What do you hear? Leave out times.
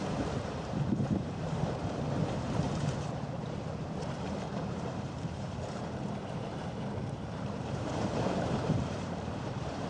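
Wind buffeting the microphone over open water, with a steady wash of water noise and a low steady hum underneath.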